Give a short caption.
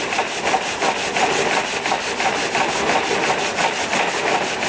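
Belt-driven reciprocating frame saw cutting through a log, its blade rasping in a fast, even rhythm of strokes. The sawmill is powered by a Merlin et Cie portable steam engine.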